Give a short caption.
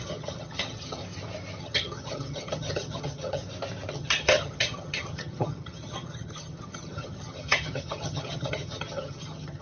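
Wire whisk beating a runny maida batter in a stainless steel bowl, with steady scraping and quick clinks of the wires against the metal sides.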